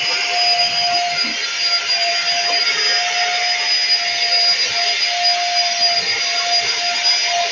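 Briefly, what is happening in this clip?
Stick vacuum cleaner running steadily while being pushed over a carpet: a constant motor whine over a rushing suction hiss.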